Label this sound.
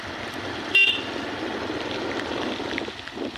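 motorcycle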